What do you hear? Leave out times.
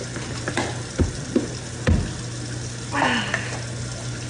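Plastic measuring cups and a tub of powdered iced tea mix being handled on a kitchen counter: a string of small clicks and knocks.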